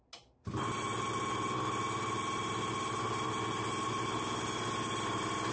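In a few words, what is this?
pocket bike engine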